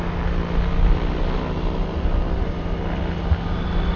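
Aircraft engine running steadily: a low rumble with a steady hum, joined by a faint high whine near the end.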